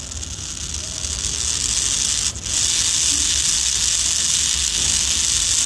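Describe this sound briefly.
Small brushed DC gear motor running under joystick speed control.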